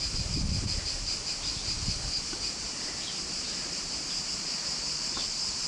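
Insects chirping steadily in the surrounding trees: a high, finely pulsing buzz that does not let up. A few low rumbling thumps in the first two seconds.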